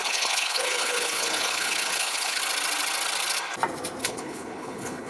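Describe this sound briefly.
Quick back-and-forth strokes of an abrasive rubbing a small metal fishing spoon, scrubbing off rust and old plating over a steady hiss.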